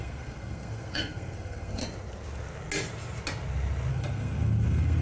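A metal spoon clicks sharply against a cooking pot three times, about a second apart, as boiled khinkali dumplings are lifted out of the water. A low rumble grows louder near the end.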